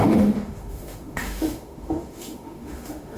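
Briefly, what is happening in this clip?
A few dull knocks and scrapes from a limp figure being dragged over a tiled floor and set on a wooden chair.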